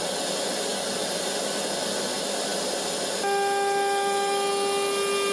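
CNC 6040 router's spindle running at speed with a long 6 mm double-flute endmill, a steady high hiss. About three and a half seconds in, a steady whine of several held tones joins it as the machine feeds the cutter through the EVA foam, making a smooth cut.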